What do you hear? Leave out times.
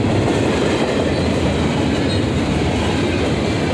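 Freight train cars rolling past close by: steel wheels clacking on the rails over a steady, unbroken rumble.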